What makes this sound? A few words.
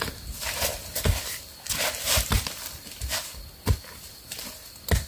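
chopping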